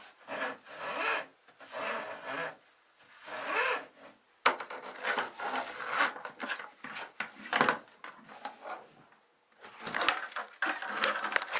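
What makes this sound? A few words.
rubbing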